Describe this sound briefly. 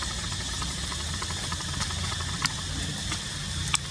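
Steady outdoor background noise, a low rumble under an even hiss, with a few scattered sharp clicks.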